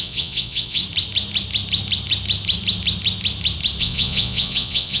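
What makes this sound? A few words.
plain prinia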